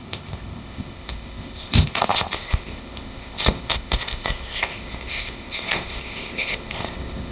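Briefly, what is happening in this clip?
Scattered light clicks and taps from fingers handling metal snap hardware on a leather jacket.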